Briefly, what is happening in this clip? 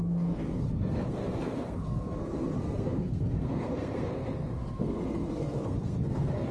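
Wind rushing over the microphone of a ski-mounted action camera during a downhill run, mixed with skis scraping and carving over groomed snow. A faint wavering whistle comes and goes.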